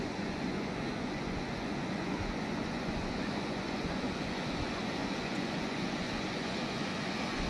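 Ocean surf breaking and washing up the beach, a steady rushing of waves, with wind rumbling on the microphone.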